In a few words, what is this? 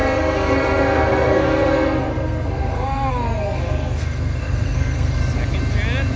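train horn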